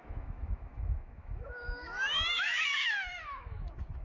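A cat's drawn-out yowl, about two seconds long, rising and then falling in pitch, starting a little before halfway. It is a threat call between two cats squaring off against each other.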